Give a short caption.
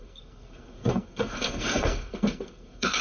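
Handling noise of objects being moved: scattered clicks and knocks.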